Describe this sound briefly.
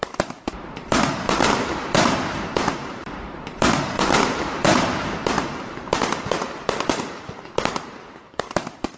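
Fireworks going off: a rapid, irregular series of sharp bangs, each fading away in a short rumbling tail.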